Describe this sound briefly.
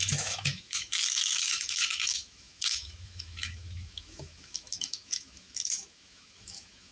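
Small plastic toy pieces being handled and set down on a table: scattered clicks, taps and short scratchy rustles.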